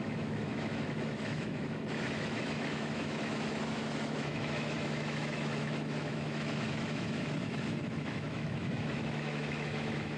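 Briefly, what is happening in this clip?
A fishing vessel's engine runs steadily: a constant low hum under a loud, even rush of noise.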